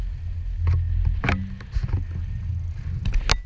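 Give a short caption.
Steady low rumble of wind and boat on the microphone, broken by several sharp knocks and clicks as the camera and its mount are grabbed and moved by hand.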